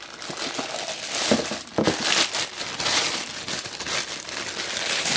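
Clear plastic wrapping crinkling and rustling continuously as hands pull it off a rifle scope.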